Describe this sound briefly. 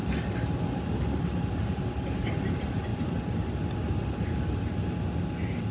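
Airliner cabin noise during the climb after takeoff: a steady low engine and airflow rumble with a faint steady whine.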